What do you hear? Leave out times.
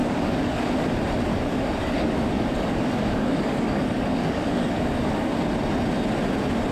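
Steady roar of a C-130J Super Hercules's four turboprop engines and the wind rushing past its open cargo ramp, heard from inside the hold.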